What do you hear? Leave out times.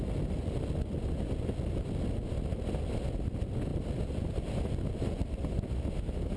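Touring motorcycle cruising at road speed: a steady rumble of wind on the microphone mixed with engine and tyre noise.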